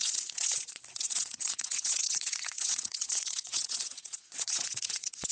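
Shiny foil wrapper of a trading-card booster pack crinkling and crackling continuously as fingers handle it and work at the crimped seam to tear it open, with a brief low knock near the end.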